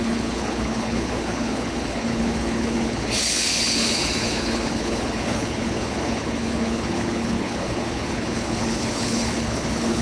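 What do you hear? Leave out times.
Tobu 10000 series electric train running, heard from inside the car.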